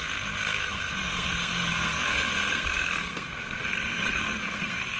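Small single-cylinder four-stroke clone engine of a racing kart running hard at speed, heard from onboard with steady wind rush over the camera.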